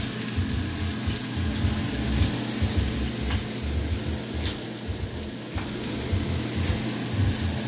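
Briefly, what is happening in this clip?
Salmon fillets sizzling in oil in a cast-iron skillet, a steady frying hiss.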